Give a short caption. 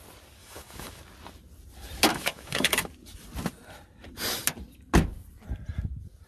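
Rustling and bumping as someone climbs into a car.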